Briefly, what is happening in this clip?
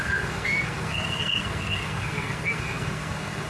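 Cockatiel whistling a tune from a laptop's speaker: repeated phrases of short whistled notes, many of them sweeping upward, over a faint steady hum.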